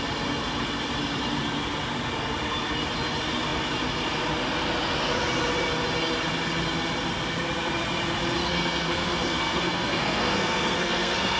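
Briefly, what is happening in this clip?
Class 390 Pendolino electric train moving along the platform: a steady electric hum.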